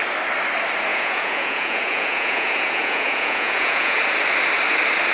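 Water rushing down over rocks as a steady, even hiss that grows a little louder toward the end.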